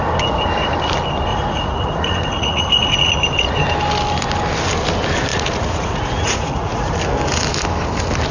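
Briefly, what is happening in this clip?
Open-field ambience.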